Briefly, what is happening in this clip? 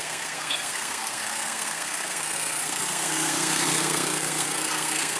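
Vehicle engine running steadily.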